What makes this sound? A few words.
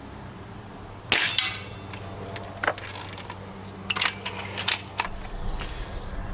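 air rifle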